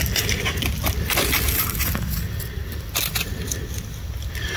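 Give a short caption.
Footsteps crunching irregularly on the ground, over a low steady rumble.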